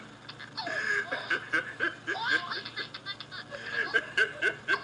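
A man laughing hard in quick, repeated bursts of cackling laughter, with the bursts coming faster near the end.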